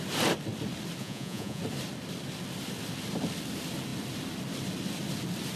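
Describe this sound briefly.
Heavy rain drumming on a moving car's windscreen and body with road spray, heard from inside the cabin as a steady loud wash. A few sharp knocks cut through.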